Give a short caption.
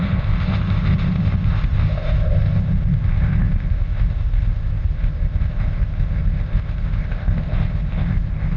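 Caterham Seven's engine running as the car drives on track, heard from the open cockpit over a steady low rumble of wind noise.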